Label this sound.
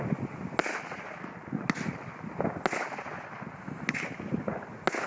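firework cake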